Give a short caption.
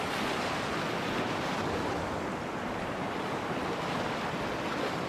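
Whitewater rapid rushing and splashing around a canoe's bow, a steady noise of churning river water with wind on the microphone and a few low thumps.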